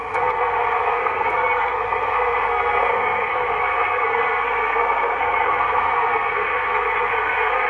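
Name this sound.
CB radio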